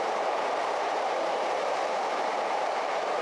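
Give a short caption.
Electric passenger train running past on the tracks.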